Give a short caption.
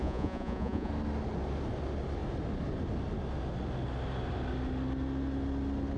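A vehicle's engine under way, its pitch climbing and dropping back several times, over a steady low hum and wind and road noise.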